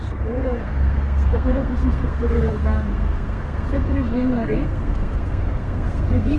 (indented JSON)
{
  "title": "čopova cesta, ljubljana - street reading-fragment 4",
  "date": "2013-06-07 19:09:00",
  "description": "this sonorous fragment is part of Sitting by the window, on a white chair. Karl Liebknecht Straße 11, Berlin, collection of 18 \"on site\" textual fragments ... Ljubljana variation\nSecret listening to Eurydice 10, as part of Public reading 10",
  "latitude": "46.05",
  "longitude": "14.50",
  "altitude": "310",
  "timezone": "Europe/Ljubljana"
}